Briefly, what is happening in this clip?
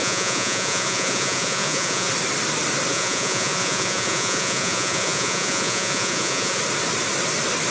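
Fast river water rushing over rapids: a steady, unbroken roar of white water.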